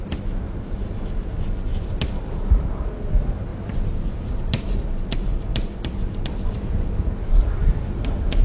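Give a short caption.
Chalk writing on a chalkboard: scratchy strokes and sharp little taps as words are written.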